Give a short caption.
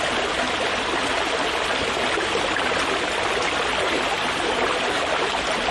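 Steady rushing noise like a flowing stream, even in level throughout.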